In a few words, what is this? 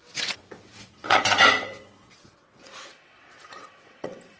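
knife and plates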